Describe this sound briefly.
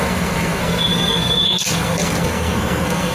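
Steady low hum and hiss of a gas stove burner heating a steel pot of water, with a few light clicks.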